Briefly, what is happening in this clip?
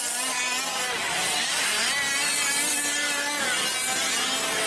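Several 5th-scale gas RC trucks' small two-stroke engines buzzing and revving together, their pitches rising and falling and overlapping as the trucks accelerate and slow through the corners.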